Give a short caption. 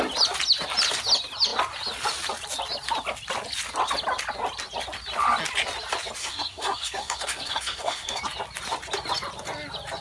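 A flock of chickens clucking as they feed, with chicks peeping in quick high calls for much of the time, thinning out in the later part.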